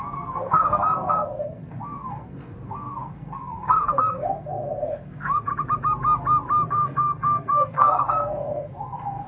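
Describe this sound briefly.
Zebra doves (perkutut) cooing: repeated phrases of quick staccato notes, with calls at a higher and a lower pitch overlapping, over a low steady hum.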